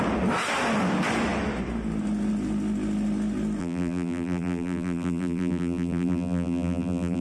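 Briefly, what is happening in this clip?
Kawasaki Ninja H2's supercharged inline-four running through a freshly fitted Vandemon full-system exhaust.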